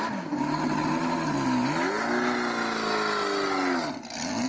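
1955 Alfa Romeo 1900's four-cylinder engine revving as the car moves off, its pitch rising and falling several times, dropping about two seconds in and again near four seconds before climbing once more.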